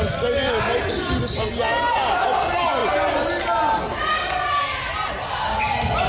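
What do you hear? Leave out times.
Basketball game in a gymnasium: a ball bouncing on the hardwood court amid shouts and chatter from players, benches and spectators, echoing in the hall.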